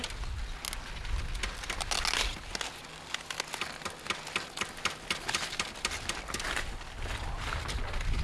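Maize leaves and husks rustling and crackling as they are handled, in irregular dry rustles and clicks, with a louder crackling tear about two seconds in.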